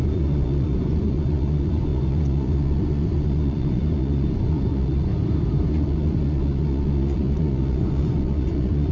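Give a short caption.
Steady cabin noise of a Boeing 757-300 in flight, heard from a window seat: a loud, even rumble of engines and airflow, with a faint steady high whine above it.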